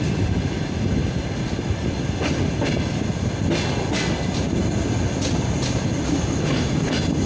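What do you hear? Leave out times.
Train wheels clicking steadily over rail joints as a train rolls through, over a continuous rumble.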